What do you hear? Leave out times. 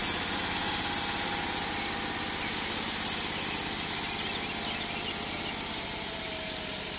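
John Deere Gator utility vehicle's engine running steadily as it drives slowly over grass.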